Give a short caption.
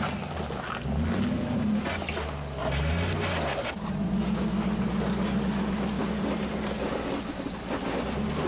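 Off-road vehicle's engine revving up and dropping back again and again as the throttle is worked.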